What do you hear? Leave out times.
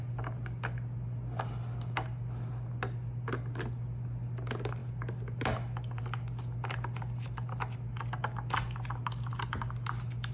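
Fingernails picking and tapping at the foil seal on a plastic slime tub.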